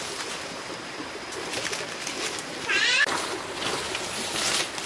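Footsteps and rustling through dry leaf litter and undergrowth, with scattered crackles. About three seconds in, a short warbling bird call of quick rising-and-falling notes, the loudest sound here.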